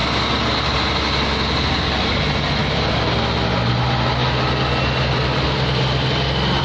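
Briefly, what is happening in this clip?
Heavy diesel truck engines running as big trucks drive slowly past at close range.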